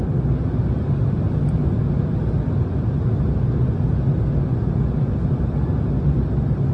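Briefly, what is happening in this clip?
Steady cabin noise inside an Embraer E170 airliner in flight: its twin turbofan engines and the airflow around the fuselage, an even low drone that does not change.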